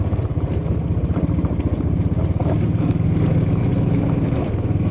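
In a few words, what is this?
motorcycle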